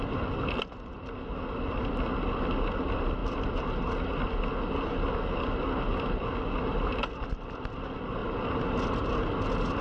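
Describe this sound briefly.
Steady rush of wind and tyre noise from a road bike ridden at speed.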